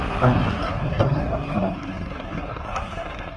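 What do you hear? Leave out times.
Mitsubishi Canter truck's diesel engine running close by.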